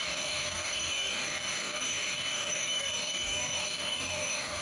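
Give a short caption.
Pink cordless handheld vacuum switched on.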